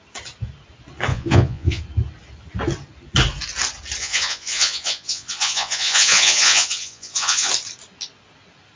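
Clear plastic card sleeves and holders rustling and crinkling as trading cards are handled and slid in. A few light taps and clicks come in the first few seconds, then steady crinkling runs for several seconds before it stops.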